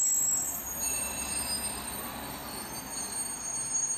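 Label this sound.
train wheels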